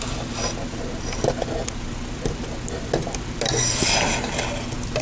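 A handful of faint, sharp clicks and light taps from a test probe being placed on parts of a vintage receiver's circuit board.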